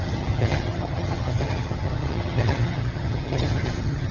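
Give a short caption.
Union Pacific intermodal freight train rolling past: a steady low rumble of wheels on the rails, with scattered clacks.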